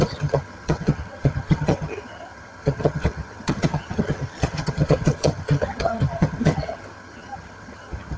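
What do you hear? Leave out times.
Typing on a computer keyboard: quick runs of key clicks with short pauses.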